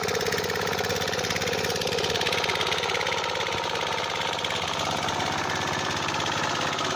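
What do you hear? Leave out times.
F170 4 hp single-cylinder air-cooled diesel engine running steadily.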